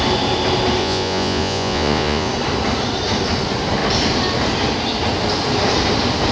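JR 185 series electric train rolling slowly along the platform: a steady rumble of wheels on the rails.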